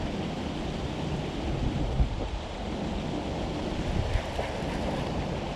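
Wind buffeting the microphone, a steady low rumbling noise, with one brief bump about two seconds in.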